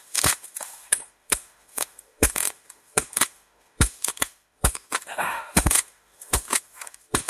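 A rapid, irregular run of sharp clicks and knocks, about three a second, with a short rustle partway through.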